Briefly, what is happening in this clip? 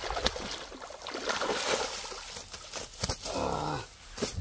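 Water splashing and sloshing as a hooked fish thrashes at the surface by the bank.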